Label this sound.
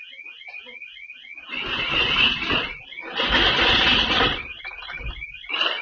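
burglar alarm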